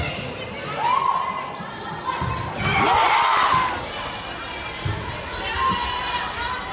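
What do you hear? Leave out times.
Volleyball rally in a school gym: the ball struck with sharp hits several times, with shouts from players and spectators.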